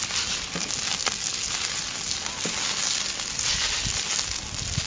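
Wood fire crackling and hissing in a pit beneath a flat stone griddle with crabs cooking on it, a steady hiss full of small pops.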